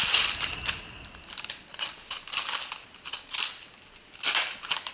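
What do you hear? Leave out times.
Paperboard backing of a blister pack being torn open by hand, in irregular bursts of ripping and crinkling with short pauses and small taps between.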